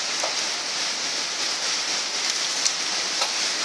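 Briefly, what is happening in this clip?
Semi-automatic paper dona-and-plate making machine running with a steady rushing noise.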